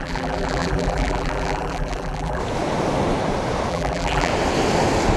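Sea waves washing, with wind rushing on the microphone.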